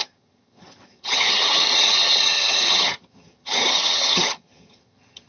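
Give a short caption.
Cordless drill with a masonry bit boring a wall-plug hole into masonry, run in repeated start-stop bursts. Its motor gives a steady whine.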